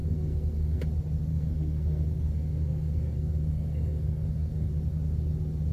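Steady low rumble of an Airbus A320's IAE V2500 engines and airflow, heard inside the passenger cabin, with a faint steady hum and a single click about a second in.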